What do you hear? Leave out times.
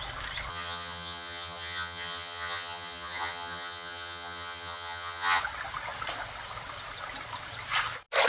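Stream water pouring steadily over a small dam of stones and plastic sheeting, close by. It follows a quieter start with faint splashing from wading and one sharp knock.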